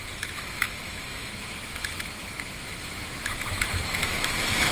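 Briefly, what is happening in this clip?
Whitewater and breaking surf rushing around a sea kayak, a steady wash of water noise.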